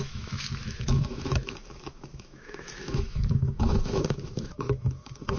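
Irregular light crunches, taps and rustles of close handling and movement on the ground, with a few soft thumps.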